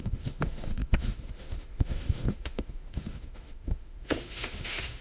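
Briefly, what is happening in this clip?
Hands working with small tools and parts at a workbench and metal lathe: irregular clicks, knocks and scrapes.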